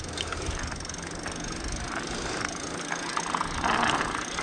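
Bicycle rolling over pavement: a steady low rumble of tyres and wind on the microphone, with a few light clicks and rattles from the bike.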